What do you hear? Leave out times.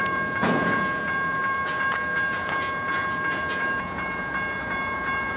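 Railroad cars, a former Conrail caboose and a loaded flatcar, rolling slowly over a grade crossing during a shove move: steel wheels rumbling and clacking over the rail joints, with a steady high tone ringing above the rumble.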